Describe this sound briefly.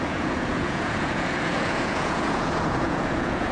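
Road traffic passing on a street, several vehicles going by one after another.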